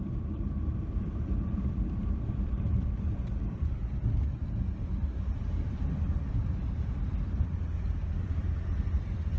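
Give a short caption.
Steady low rumble of a car driving on a paved road, heard from inside the cabin: engine and road noise.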